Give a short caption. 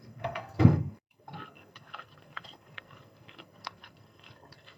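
Metal spoon stirring sugar into milk in a plastic bowl: many light, irregular clinks and scrapes.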